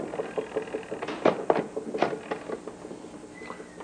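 A series of light clinks and taps of glassware being handled on a small table.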